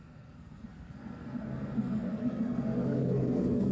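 Airbus A350-900's Rolls-Royce Trent XWB jet engines at taxi power, a steady low drone that swells loudly as the airliner rolls close past.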